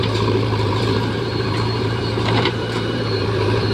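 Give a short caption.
Diesel engines of a JCB 3DX backhoe loader and a Swaraj 735 FE tractor idling steadily, with a few short knocks.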